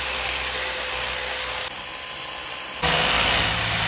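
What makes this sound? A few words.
angle grinder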